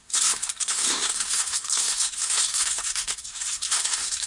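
Plastic packaging crinkling and rustling as the contents of a first aid kit are rummaged through by hand, with many small, irregular crackles.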